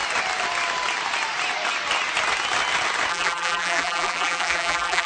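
Large audience applauding, steady and dense, with faint voices calling out over the clapping.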